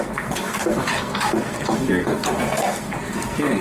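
Young Rottweiler-mix dog chewing a hard biscuit treat: a run of irregular crisp crunches.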